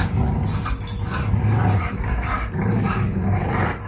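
Two dogs, a Rottweiler and a bulldog, play-fighting: low, rumbling play growls with snuffling as they wrestle mouth to mouth.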